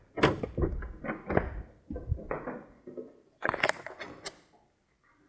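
Footsteps and the knocks and clunks of a wooden door being opened, with a louder cluster about three and a half seconds in, then stopping about four and a half seconds in.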